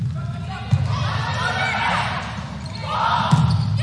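Volleyball rally on an indoor hardwood court: the ball is struck with sharp smacks about a second in and again near the end, over steady crowd noise and voices in the hall.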